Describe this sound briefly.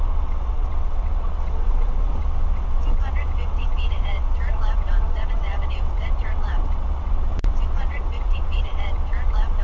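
Detroit DD15 diesel engine of a 2016 Freightliner Cascadia semi truck running at low revs while the truck creeps forward, heard from inside the cab as a steady low drone.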